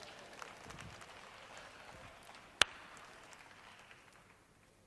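A pause in speech: faint room noise that dies away, broken by a single sharp click about two and a half seconds in.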